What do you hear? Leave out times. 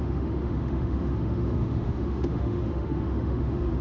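Car cabin noise while cruising on a highway.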